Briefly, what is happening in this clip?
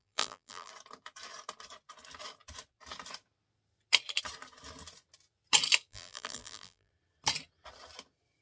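Small metal and plastic parts of microwave microswitches being handled, with irregular clicks, clinks and short scrapes in quick runs separated by brief pauses.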